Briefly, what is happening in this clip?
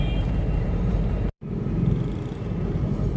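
Diesel engine of a standing railway works train running steadily with a low, even drone.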